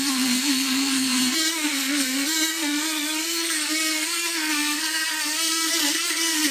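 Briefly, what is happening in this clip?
Makita 18V cordless oscillating multi-tool cutting through the wall board with a loud, steady buzz whose pitch wavers as the blade is pressed into the cut.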